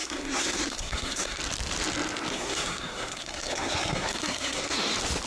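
Footsteps crunching in snow as a person walks over the snow-covered ice, with irregular crackling crunches.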